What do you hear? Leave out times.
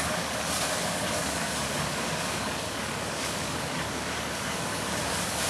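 100-horsepower Kubota tracked forest mulcher running steadily under load as its mulching head chews into brush and small trees, with a few sharp cracks scattered through the steady noise.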